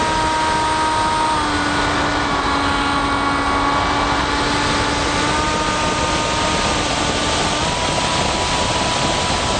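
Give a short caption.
Model flying wing's motor and propeller in flight, a steady whining drone over heavy wind rush on the microphone.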